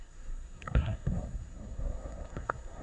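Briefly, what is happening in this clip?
Sea water sloshing and slapping around a kayak.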